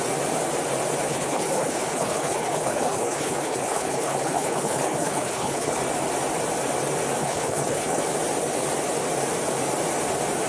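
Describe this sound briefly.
Steady rushing roar of a Blue Angels F/A-18's jet engines and airflow heard inside the cockpit in flight, even and unchanging throughout.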